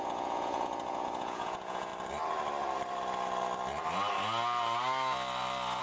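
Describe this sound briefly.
Chainsaw rip-cutting lengthwise along a mahogany plank.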